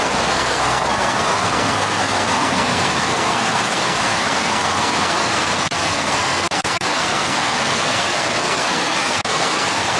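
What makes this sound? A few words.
stream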